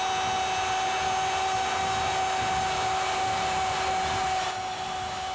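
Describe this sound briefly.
A football commentator's long, unbroken "gooool" cry, held on one steady note, over the noise of a stadium crowd.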